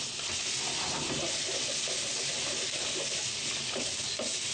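Raw chicken pieces sizzling in hot oil in a stainless steel wok as they are stirred with a wooden spatula, at the start of sautéing. A couple of knocks sound near the end.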